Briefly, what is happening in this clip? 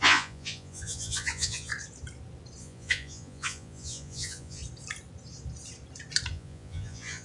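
Wet foam sponges soaked in creamy pine cleaner being pressed and squeezed by hand in a tub: irregular squishing and dripping of the sudsy liquid, with scattered sharp clicks.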